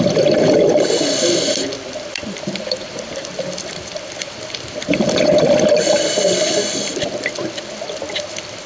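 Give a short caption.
Scuba diver breathing through a regulator underwater, heard through the camera housing.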